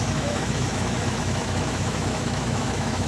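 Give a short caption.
A motor vehicle's engine idling steadily, a constant low rumble.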